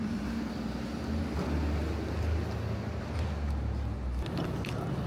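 City street traffic noise: a steady wash of passing cars, with a low vehicle engine rumble from about a second in that cuts off suddenly near the end.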